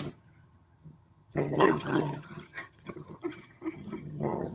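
A dog vocalizing in rough bouts, loudest about two seconds in, with another bout near the end.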